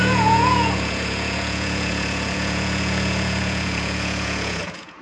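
Single-needle industrial sewing machine running steadily at speed, stitching a seam through cloth, then stopping abruptly about four and a half seconds in.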